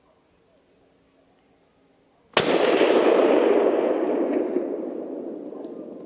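A single shot from a Savage .270 Winchester hunting rifle about two and a half seconds in, its report rolling away in a long echo that fades over several seconds. It is the shot that drops a doe.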